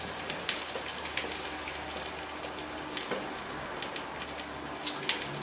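Pizza waffle filled with sauce, cheese and salami sizzling and crackling as it bakes between the cast-iron plates of a closed waffle iron, with many small pops over a steady low hum.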